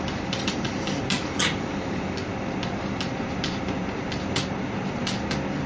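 Chalk tapping and clicking against a blackboard in short, irregular strokes as a calculation is written, over a steady hum that cuts off near the end.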